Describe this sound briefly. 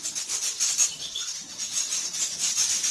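Small cage birds chirping and twittering.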